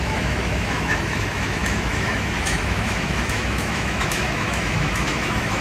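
Automatic mosquito-net bed canopy lowering its net: a steady low hum and hiss with light, irregular ticking.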